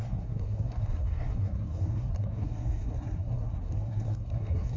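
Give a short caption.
Road bicycle riding over cobblestones: a steady, heavy rumble and rattle of tyres and frame on the pavé, with wind buffeting the microphone.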